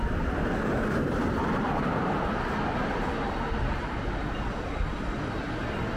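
Street traffic noise: a vehicle passes close, its sound swelling about a second in and then easing off, over a steady hum of road traffic.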